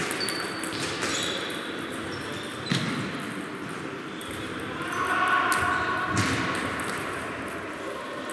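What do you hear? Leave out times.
Table tennis balls in play on several tables at once: irregular sharp clicks of the ball off rackets and table tops, with short high pings.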